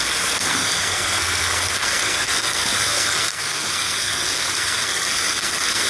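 Steady rush of flowing water along a concrete channel, with one sharp click about three seconds in.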